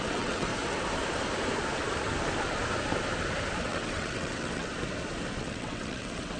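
Muddy rain runoff rushing down a small creek over rock leaky weirs: a steady rush of water that grows slightly fainter over the last couple of seconds.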